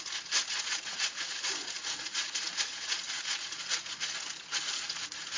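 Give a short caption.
Plastic bag of stir-fry vegetables crinkling as it is squeezed and shaken out over an Instant Pot, the pieces tumbling into the pot. A continuous dense crackle of small clicks.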